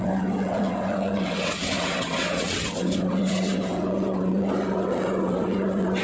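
Areca nut husking machine running, driven by its 8 hp diesel engine: a steady hum under a rushing, rattling noise that swells and drops as the dried nuts are beaten in the husking drum.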